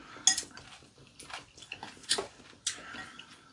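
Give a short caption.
Eating sounds from two people at a table: utensils clinking against ceramic soup bowls, with a few sharp ringing clinks, among slurps of sujebi broth and chewing.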